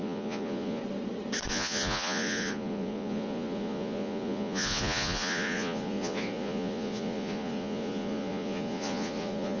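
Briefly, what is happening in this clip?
MIG welder laying short tack welds on thin car-body panel steel.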